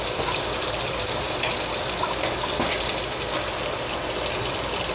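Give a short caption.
Kitchen faucet running in a steady stream into a stainless steel sink.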